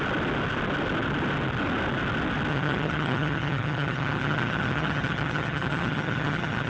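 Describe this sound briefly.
Honda CB750 motorcycle under way, heard from an onboard camera: loud rushing wind and road noise over the engine note of its air-cooled inline four.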